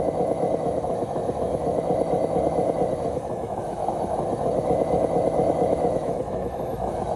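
Motor of a radio-controlled model truck running steadily as the truck crawls along, with a thin high whine that dips in pitch and recovers three times.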